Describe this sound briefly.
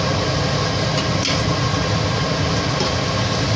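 A metal slotted spatula clinking a few times against a stainless steel pan while turning fish pieces in curry.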